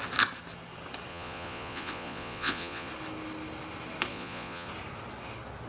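Miniature knife cutting tiny pieces of meat on a small wooden cutting board: a handful of sharp taps of the blade on the wood, the loudest just after the start, over a faint steady hiss.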